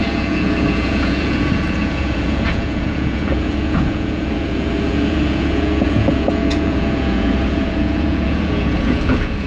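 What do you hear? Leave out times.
Excavator engine running steadily with its hydraulics working, heard from inside the cab as the bucket digs and dumps dirt, with a few sharp knocks.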